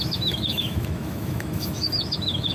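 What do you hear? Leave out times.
Recorded bird calls played from a bird-trapping MP3 lure speaker, meant to call in a prenjak tebu.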